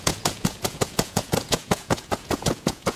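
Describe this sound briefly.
A shot wild turkey tom flopping in its death throes, its wings beating against the ground in sharp thumps.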